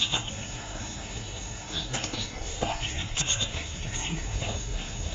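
Mallard ducklings peeping, short high-pitched peeps in quick runs, while they feed on grain.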